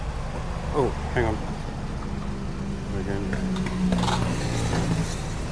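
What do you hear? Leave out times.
Steady low rumble of road traffic and vehicle engines.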